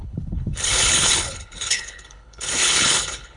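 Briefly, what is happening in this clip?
Manual chain hoist being hauled hand over hand under load, its chain rattling through the hoist as it pulls a hydrangea stump out of the ground.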